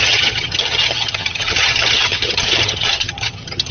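Close-miked eating sounds: a dense stream of small crackles and clicks from chewing a filled waffle and handling its paper wrapper.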